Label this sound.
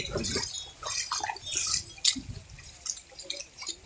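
footsteps in water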